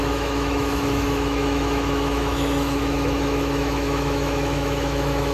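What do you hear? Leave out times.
Volvo skip lorry's engine running with the hydraulics working, as the skip-loader arms are operated from the lever bank to lift the skip.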